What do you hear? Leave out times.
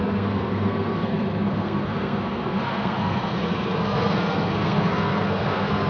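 The four Rolls-Royce AE 2100 turboprop engines of a Lockheed Martin C-130J-30 Super Hercules run steadily at the runway threshold, a loud propeller drone with steady low tones.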